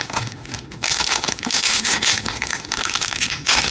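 Foil wrapper of a Pokémon card booster pack crinkling and being torn open: a dense run of sharp crackles starting about a second in, loudest near the end.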